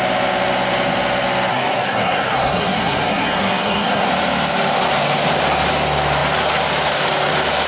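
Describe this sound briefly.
Bobcat S250 skid steer's diesel engine running steadily while the loader arms lift the bucket.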